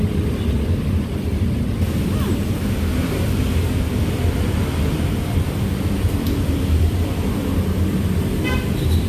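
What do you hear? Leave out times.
Steady low rumble of background noise throughout.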